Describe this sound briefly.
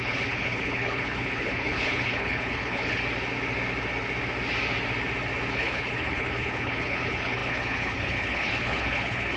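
Steady hum of steel-factory machinery.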